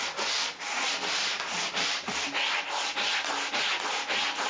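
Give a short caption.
A stiff-bristled floor brush scrubbing soapy, wet tiles.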